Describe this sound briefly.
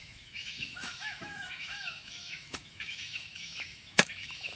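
Outdoor field ambience: a steady high insect chirring.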